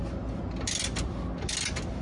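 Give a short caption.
Ratchet wrench clicking in short repeated bursts as it turns the new alternator's mounting bolt. Each turn draws the mounting bushing in to close the gap in the cast-aluminium mount.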